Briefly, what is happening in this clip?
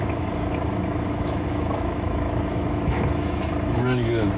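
Steady hum of a parked car's engine idling, heard inside the cabin.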